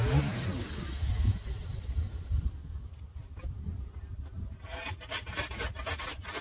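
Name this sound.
edger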